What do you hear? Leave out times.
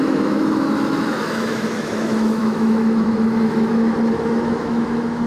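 A German fire engine on an emergency run: the truck drives off with its engine and road noise growing louder.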